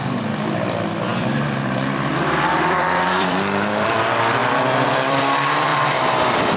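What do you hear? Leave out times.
Several autocross race cars running hard round the circuit, engines revving up and falling away again and again as they change gear and brake for corners, often more than one engine at a time.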